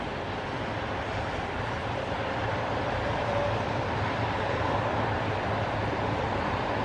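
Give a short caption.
Steady highway traffic on rain-wet pavement.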